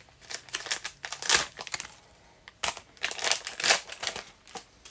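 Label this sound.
plastic bag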